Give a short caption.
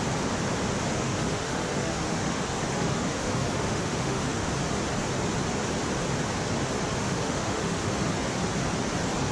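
Steady rush of river water pouring down a sloping weir and churning into white water at its foot.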